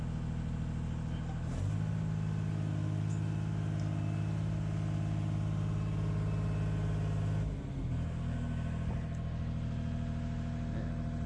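Engine of an aerial work-platform lift running steadily, growing louder for about six seconds from about one and a half seconds in, then settling back to idle.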